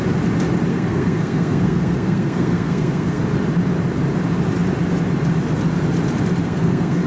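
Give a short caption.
Steady cabin noise of an Airbus A340-300 in cruise, heard from inside the economy cabin: an even, low rumble of airflow and the four engines that does not change.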